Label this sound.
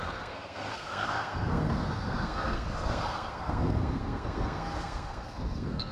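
motorcycle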